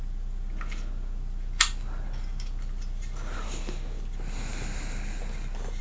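Hard plastic model-kit parts handled and pressed together: one sharp click about one and a half seconds in and a brief rustle of plastic near five seconds, over a steady low electrical hum.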